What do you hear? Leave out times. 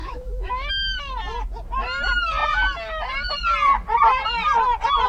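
A flock of birds calling: many short, overlapping calls that rise and fall in pitch, fairly faint and continuous.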